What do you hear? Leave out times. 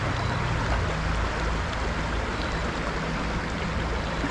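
Stream water running steadily in a low, clear trout stream.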